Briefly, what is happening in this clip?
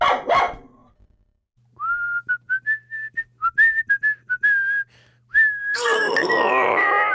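A whistled tune of short, hopping notes over a low steady hum.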